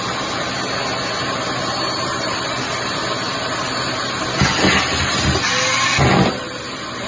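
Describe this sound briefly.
Vacuum cleaner running steadily through its hose and plain tube nozzle, sucking at cloth.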